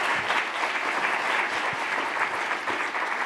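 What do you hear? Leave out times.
Audience applauding, steady and full.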